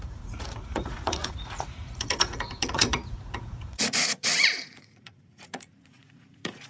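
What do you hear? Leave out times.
Pneumatic air ratchet run in three short bursts while loosening engine mount bolts, among light metallic clicks and rattles from the tools and bolts being handled.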